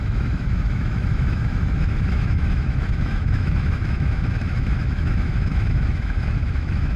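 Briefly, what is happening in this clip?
Honda NC700X motorcycle's parallel-twin engine running at road speed, with wind rushing over the microphone.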